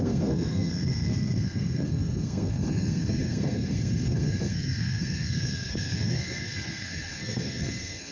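WL Toys V977 RC helicopter's electric motor and rotor, a steady high whine, as it flies low and sets down. Strong wind buffets the microphone with a gusty rumble.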